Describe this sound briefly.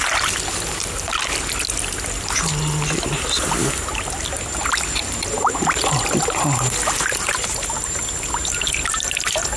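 Hands moving through shallow water, making small irregular splashes, trickles and drips.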